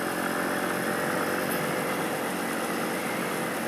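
Motorcycle engine running steadily while riding along, picked up by a bike-mounted camera together with a steady rush of wind noise.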